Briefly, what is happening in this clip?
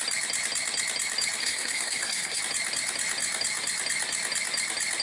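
American Model Quarter Horse single-cylinder horizontal steam engine running on compressed air.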